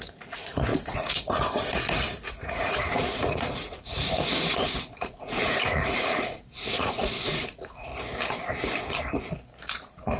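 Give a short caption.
Close-miked biting and chewing of a burger: irregular soft crunches and wet mouth sounds.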